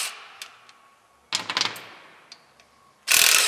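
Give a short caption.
Cordless impact wrench running on the bolts that hold an intake manifold to its elbow.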